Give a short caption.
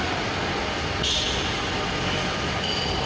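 Steady factory-workshop din: a constant low machinery hum under a wash of noise, with indistinct voices in the background.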